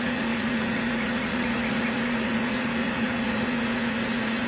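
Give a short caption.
A steady low machine hum over an even hiss.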